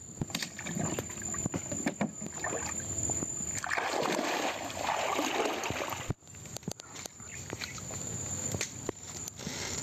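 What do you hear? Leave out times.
Water splashing and sloshing around a person wading and working a wire-mesh fish trap, with water streaming off as things are lifted out.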